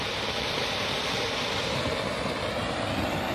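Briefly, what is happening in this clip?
Flower pot (anar) fountain firework spraying sparks.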